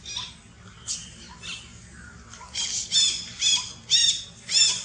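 A run of short, high-pitched squealing animal calls, each rising and falling. They are faint and scattered at first, then louder and repeated about twice a second in the second half.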